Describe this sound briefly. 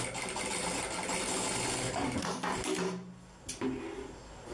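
Domestic sewing machine stitching eyelet lace onto a fabric strip in two steady runs.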